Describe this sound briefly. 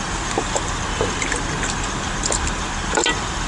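Long-handled ladle knocking and scraping against an earthenware pot and clay plate while curry is dished out.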